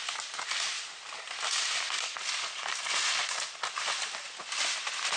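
Dry leaf litter crunching and crackling in a dense run of sharp snaps, from a hunter's footsteps and a shot wild turkey flopping and beating its wings in the leaves.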